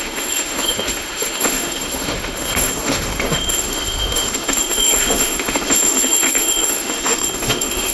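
Mountain bike rolling over a rocky, loose-gravel trail: tyres crunching on stones and the bike rattling, with scattered sharp knocks as it hits rocks, the loudest about two and a half seconds in. A faint steady high tone runs underneath.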